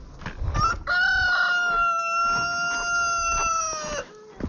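Rooster crowing: one long crow of about three seconds, holding a steady pitch and dropping slightly at the end.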